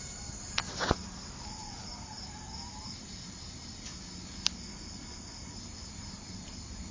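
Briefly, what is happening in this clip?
Crickets chirping steadily in the background, with a few sharp clicks scattered through it.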